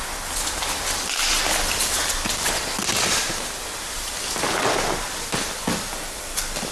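Bare feet stepping and shuffling on gym mats, with scattered thumps and cloth rustles as a partner is taken down onto the mat; the sharpest thump comes about three seconds in.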